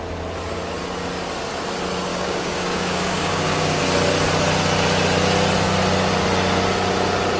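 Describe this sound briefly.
Motor grader's diesel engine working under load as its blade pushes sandy soil, with a scraping hiss of soil.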